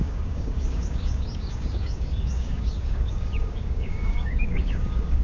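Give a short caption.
Open-air hillside ambience.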